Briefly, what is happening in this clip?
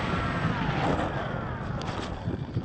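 Bixler 3 RC plane's electric pusher motor and propeller whining, heard from the onboard camera over heavy wind rush.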